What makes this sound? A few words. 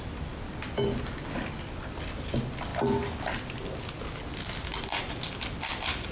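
rice dough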